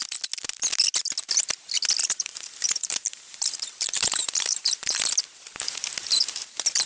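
Hands stuffing cooked pasta shells with chopped broccoli and handling a plastic colander and ceramic bowls on a countertop: quick, irregular small clicks and taps.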